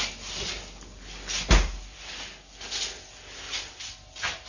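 Handling and rustling noises with one solid thump about a second in, the sound of a refrigerator door being shut.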